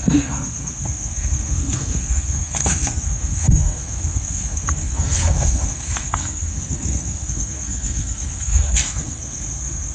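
Soft handling sounds of a phone fitted with a tempered-glass screen protector being pressed down and wiped with a cloth, with one dull thump about three and a half seconds in and a couple of light clicks. A faint steady high trill runs underneath.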